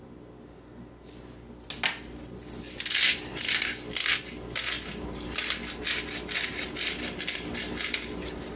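Black pepper grinder being twisted over a pot, a run of gritty crunching clicks about three a second, starting after a single click about one and a half seconds in.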